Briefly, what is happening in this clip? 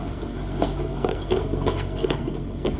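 Rabbits biting and chewing a fresh red chili pepper.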